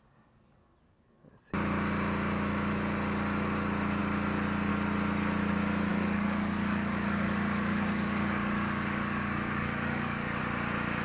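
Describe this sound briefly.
Pressure washer engine running steadily, with the hiss of water spraying from a rotary surface cleaner scrubbing concrete.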